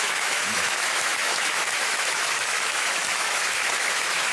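Audience applauding: a steady wash of many hands clapping at an even level.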